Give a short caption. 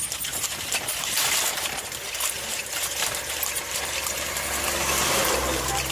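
Horse-drawn carriage on a road, hooves clip-clopping and the carriage rattling.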